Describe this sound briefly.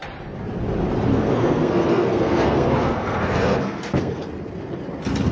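Die-cast toy monster trucks rolling fast down a plastic Hot Wheels track, a steady rumbling noise.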